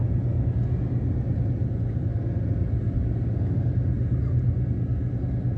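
Steady low rumble of a car driving along a road: engine and road noise, even throughout, starting abruptly at the very beginning.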